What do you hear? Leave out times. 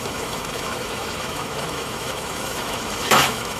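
Onions cooking in a cast-iron Dutch oven over high heat, a steady soft sizzle and bubble.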